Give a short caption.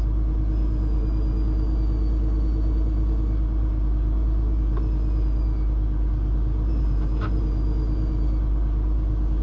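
Semi truck's diesel engine running as the truck rolls slowly, heard from inside the cab as a steady low drone.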